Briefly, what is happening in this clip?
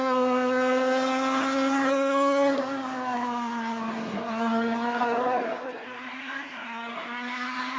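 Rally car engines at high revs as the cars accelerate away, the pitch climbing through each gear and dropping sharply at the shifts and lifts, several times over.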